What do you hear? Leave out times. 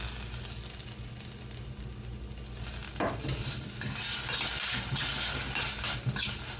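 Two small clicks.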